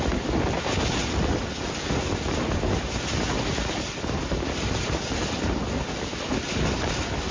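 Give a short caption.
Steady rush of wind over the microphone, mixed with the running noise of a passenger train coach at speed, recorded from its open door or window. The noise swells and dips a little in gusts, with no distinct wheel clicks standing out.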